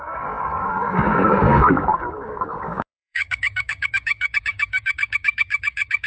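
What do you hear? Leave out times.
An animal call.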